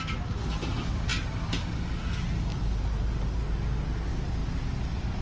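Wok cooking at a street stall: a steady low rumble under a few sharp clinks of a metal spatula against a wok in the first two seconds.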